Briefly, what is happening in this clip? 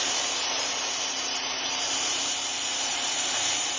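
Greenworks 2000-PSI electric pressure washer running, its turbo nozzle blasting a steady hiss of water onto a concrete paver over a low steady hum.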